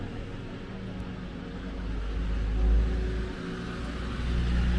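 A motor vehicle passing close by on a city street: a low engine and road rumble that swells, eases briefly, then grows louder with rising tyre hiss near the end.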